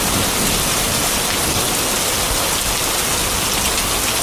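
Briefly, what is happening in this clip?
Heavy rain falling steadily, with thunder.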